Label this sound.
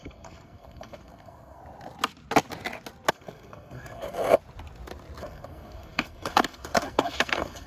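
skateboard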